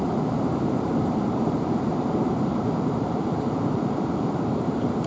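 Heavy downpour: rain pouring down in a steady rush, with water streaming off a building.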